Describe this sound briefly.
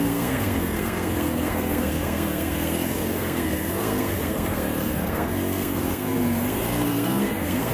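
Snowbike engine (a dirt bike fitted with a snow track) running under load while riding through snow, its revs rising and falling constantly.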